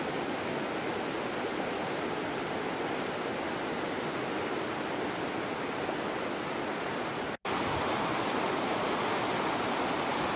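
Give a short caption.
Fast mountain stream rushing over rocks: a steady hiss of water with no rhythm.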